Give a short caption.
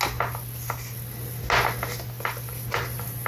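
Light clicks and taps from handling the iPad's glass screen assembly against its aluminium frame.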